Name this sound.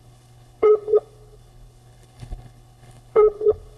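call ringtone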